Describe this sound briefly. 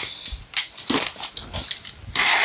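Box cutter blade slicing through packing tape on a cardboard box.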